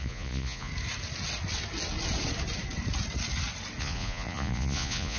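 Self-serve car wash foam brush spraying foam onto a pickup's body and wheel: a steady hiss of spray over a continuous low rumble.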